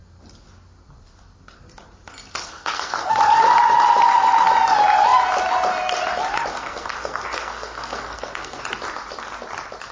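Audience applause breaking out about two and a half seconds in after a near-quiet pause, with one long, loud held cheer from the crowd on top of the clapping for a few seconds. The clapping then slowly thins out.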